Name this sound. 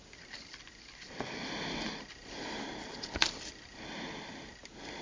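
breathing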